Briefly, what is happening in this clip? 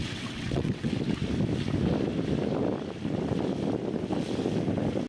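Wind buffeting the microphone in gusts over the wash of the sea.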